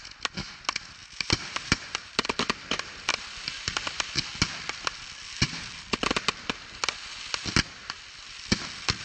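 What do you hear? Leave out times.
Ground-level fireworks going off: a fast, irregular string of sharp cracks and bangs.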